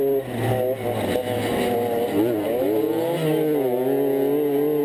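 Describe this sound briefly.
Kreidler Flory 50 cc two-stroke moped engine running hard at high revs in a race, its pitch dipping briefly and climbing back several times as the throttle eases and opens again.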